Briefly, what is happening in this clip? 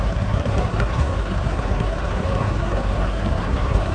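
Single-cylinder diesel engine of a công nông farm truck running with a rapid, even chugging.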